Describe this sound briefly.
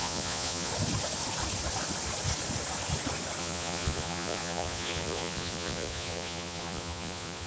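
Rushing muddy floodwater, runoff from heavy rain, flowing steadily.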